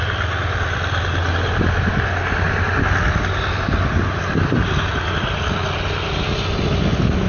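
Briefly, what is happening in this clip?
Diesel-hauled passenger train moving away along the track: a steady low engine drone with irregular low rumbles from the running train.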